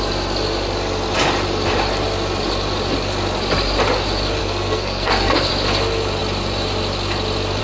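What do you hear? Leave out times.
John Deere 810E forwarder running steadily while its crane loads logs, with a constant hum and whine. About half a dozen sharp knocks of logs striking the load are spread through it.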